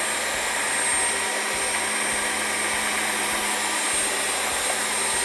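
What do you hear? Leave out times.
Dreame H12 Pro wet-dry floor vacuum running steadily as it is pushed through a spill of liquid and dry debris, with a thin high whine over its motor and suction noise.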